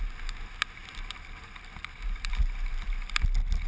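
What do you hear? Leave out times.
Mountain bike running fast down a rough gravel trail, its tyres crunching over stones and the bike rattling and knocking over bumps, with wind gusting on a helmet-mounted camera's microphone.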